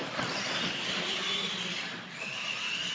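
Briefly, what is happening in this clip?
Radio-controlled monster trucks racing, their electric motors and gears whining, the pitch climbing as they speed up.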